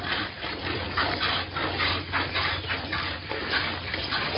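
Piglet suckling at a cow's teat: a quick, irregular run of short wet sucking and smacking clicks over a low steady hum.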